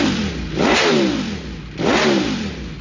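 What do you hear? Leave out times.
Ducati Panigale V4's 1103 cc V4 engine breathing through an Akrapovic full exhaust system with a re-flashed racing map, idling.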